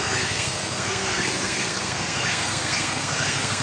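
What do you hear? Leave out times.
Outdoor ambience: a steady hiss with faint, short rising chirps repeating throughout.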